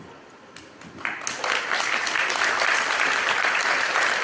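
Audience applauding: the clapping starts about a second in, builds quickly and then carries on.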